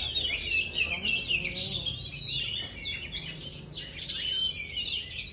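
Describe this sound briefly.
Oriental magpie-robins singing without a break: a dense stream of quick, varied chirps and whistles, several birds overlapping and answering one another.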